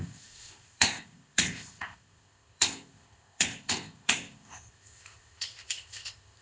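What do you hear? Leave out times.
Hand tools clicking and knocking on a car's front hub nut as it is torqued up: a torque wrench and sockets being worked.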